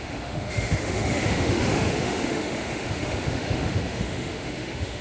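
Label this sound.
waves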